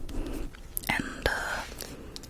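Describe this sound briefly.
A woman whispering close to the microphone, her soft speech dotted with small sharp clicks.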